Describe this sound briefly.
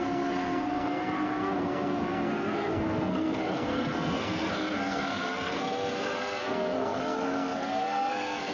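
Several sprint cars running laps on a dirt oval, their engines layered over each other at high revs.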